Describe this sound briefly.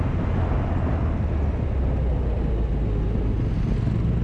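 Alfa Romeo Spider's engine running on a winding mountain road, heard under heavy wind and road noise on the microphone.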